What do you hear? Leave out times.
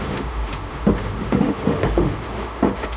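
Wooden chair being manoeuvred through a doorway: an irregular series of knocks and clunks of wood striking the frame.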